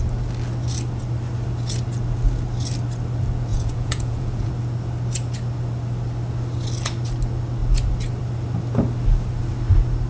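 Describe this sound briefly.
Orange-handled scissors snipping through four folded layers of extra-loft batting, one short crisp snip after another at uneven intervals.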